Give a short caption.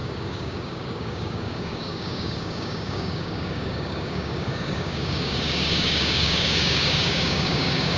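Diesel locomotive of an approaching passenger train running, growing steadily louder as it nears, with the rumble of the train on the rails.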